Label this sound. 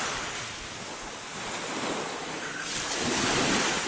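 ocean waves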